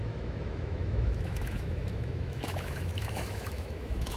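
River water flowing with a steady low rumble, and short splashes in the second half as a hooked brown trout thrashes at the surface.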